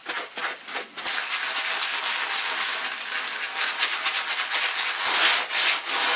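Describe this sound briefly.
Scouring sponge scrubbing metal moka pot parts in soapy water: a rasping rub in fast back-and-forth strokes.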